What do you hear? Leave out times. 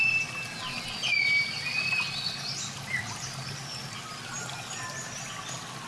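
Muddy pond water being bailed with a plastic bucket, pouring and trickling steadily.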